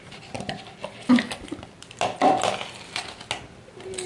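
Sticky clicks and squelches of freshly made green slime being pulled and squeezed between a child's fingers, irregular and short, loudest a little after two seconds in.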